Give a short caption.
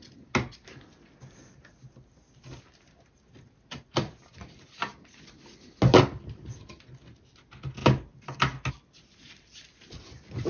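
Sharp plastic-and-metal clicks and knocks as a DDR4 RAM module is unlatched and pulled from its motherboard slot inside a small steel PC case, with light handling noise between them.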